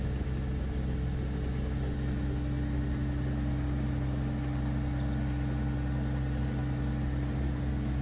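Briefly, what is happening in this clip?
Cat AP655F asphalt paver's diesel engine running steadily under load, heard from the operator's platform.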